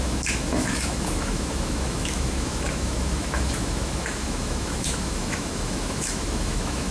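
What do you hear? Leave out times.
Close-up mouth sounds of a person chewing a soft donut filled with avocado whipped cream: scattered faint wet clicks and smacks, irregularly spaced.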